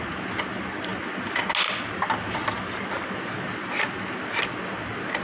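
Scattered light clicks and taps of hands handling a small homemade model harvester, with a quick cluster of the loudest clicks about one and a half seconds in, over a faint steady hum.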